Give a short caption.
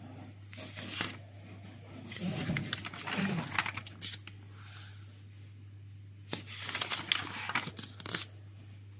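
Paper pages of an old printed instruction booklet being handled and turned, rustling and crinkling in several separate bursts.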